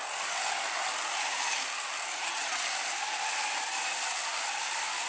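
Mecanum-wheel robot drivebase driving on carpet: its drive motors and gearboxes make a loud, steady, gear-like mechanical rattle.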